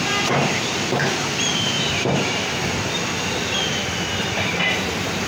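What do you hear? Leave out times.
Butcher's cleaver chopping mutton on a wooden block.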